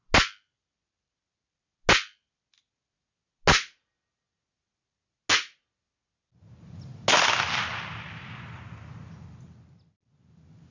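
Starter's pistol firing blanks as impulses for recording room acoustics: four short, dry cracks about every second and a half to two seconds, then a fifth about seven seconds in that rings on for about two seconds over a low background rumble.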